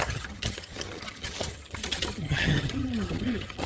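Footsteps crunching and rustling through leaf litter and brush, with scattered knocks of handling, and a short muffled voice about two and a half seconds in.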